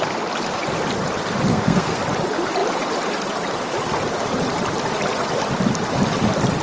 Griffith Park, Dublin, Co. Dublin, Ireland - Murmuring River Tolka
Bealtaine workshops with older people exploring the soundscape and landscape of the River Tolka as it flows through Griffith Park in Drumcondra, Dublin. Recordings were made through a series of walks along the river. The group reflected on these sounds through drawing and painting workshops in Drumcondra library beside the park
13 May 2015